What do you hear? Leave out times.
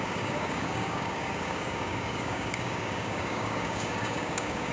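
Steady background traffic noise.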